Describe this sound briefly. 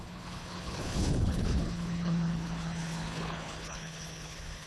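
Airbus A320's jet engines running at low taxi power as the airliner rolls past close by: a steady low hum.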